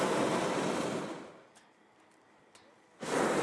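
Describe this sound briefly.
Hot-air balloon's propane burner firing in three long blasts, each starting abruptly.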